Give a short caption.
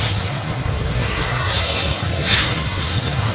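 Boeing 737-800's twin CFM56-7B turbofan engines at takeoff thrust during the takeoff roll.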